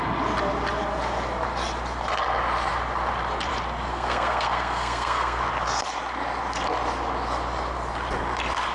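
Hockey skates scraping and carving on rink ice, swelling and fading as skaters move, with a few sharp clicks of sticks and puck, over a steady low hum.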